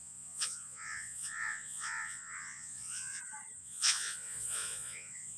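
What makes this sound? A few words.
bird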